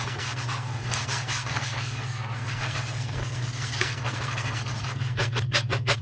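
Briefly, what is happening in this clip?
Gloved hand scrubbing a soapy kitchen countertop: a wet rubbing and scratching sound.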